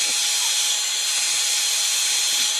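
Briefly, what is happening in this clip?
Handheld hot-air blower running steadily: an even rushing hiss with two thin high whines from its fan, used to warm the vinyl woodgrain wrap on the tabletop.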